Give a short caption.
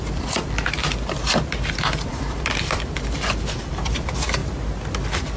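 Tarot and oracle cards being drawn from a deck and laid out one by one on a cloth-covered table.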